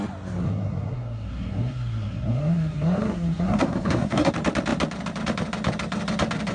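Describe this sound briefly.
Car engines at full throttle in a street race, revving up through several gear changes.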